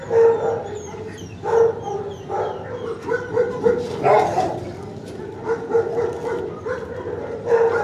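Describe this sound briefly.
Dogs in a shelter kennel barking over and over, the barks coming in quick, irregular bouts and overlapping.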